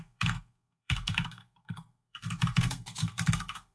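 Typing on a computer keyboard: quick bursts of keystrokes with short pauses, the longest run of keys near the end.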